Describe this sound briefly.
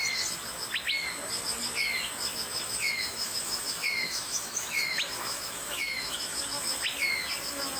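Minivet call notes.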